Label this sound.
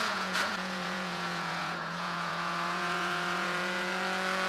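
race car engine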